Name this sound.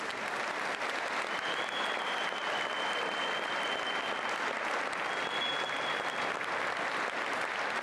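applause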